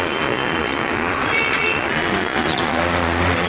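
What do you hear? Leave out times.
Steady road traffic noise: a continuous wash of passing vehicles.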